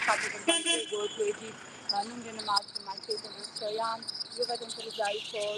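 Talking voices over a high, steady chirring of insects that comes in about two seconds in.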